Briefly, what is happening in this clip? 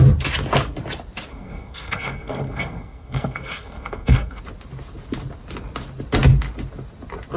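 Handling noise from a rubber protective cover being stretched and pressed onto a diagnostic tablet: irregular knocks, thuds and rubbing of rubber on plastic.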